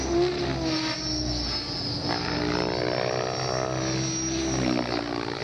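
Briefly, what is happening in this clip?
Electric RC helicopter (Logo XXtreme) in 3D aerobatic flight: its main rotor and motor drone loudly, the pitch sweeping up and down as it manoeuvres.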